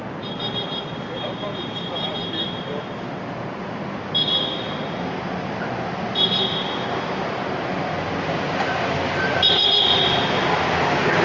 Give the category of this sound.
Soundscapes > Urban